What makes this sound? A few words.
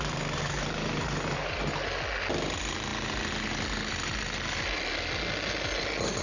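jackhammer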